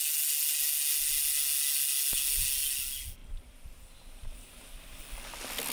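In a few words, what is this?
bicycle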